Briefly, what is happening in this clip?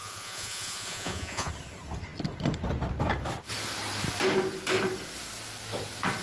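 Metal drive-shaft parts being handled and knocked at a lathe.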